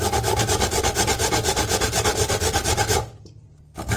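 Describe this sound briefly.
Coconut being grated by hand on a metal box grater.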